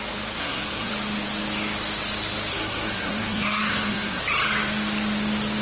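An animal calls twice, short calls about a second apart past the middle. Under them runs a steady low hum and hiss.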